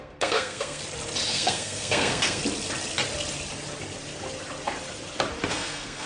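Oxtail pieces sizzling as they brown in hot oil in a pot, starting about half a second in, with scattered clinks and knocks of pots and utensils.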